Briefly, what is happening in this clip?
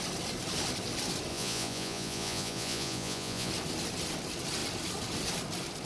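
Heavy downpour pelting a moving car's roof and windshield, heard inside the cabin: a steady, dense rushing noise of rain and wet road.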